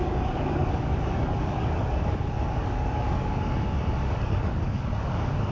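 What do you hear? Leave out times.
Two-seater go-kart's engine running at speed, its note rising and falling as the throttle comes on and off through the corners, over a steady low rush of wind and track noise.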